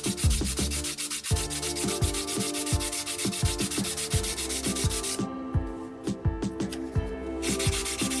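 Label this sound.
sanding block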